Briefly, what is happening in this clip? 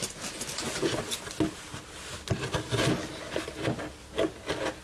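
Scissors cutting and scraping at the tape and cardboard of a box being opened, with handling rustles and many irregular small clicks.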